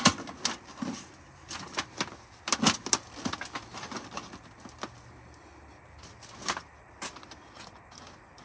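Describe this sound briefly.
Titanium wood stove's pipe being worked into the stove's flue collar: metal clinks, scrapes and sharp knocks.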